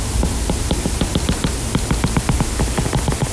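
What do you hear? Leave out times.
Stylus tip tapping on a tablet's glass screen while drawing a dashed line.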